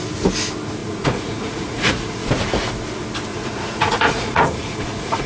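Scattered light clicks and knocks from handling things at a workbench, the loudest about four and a half seconds in, over a faint steady hum.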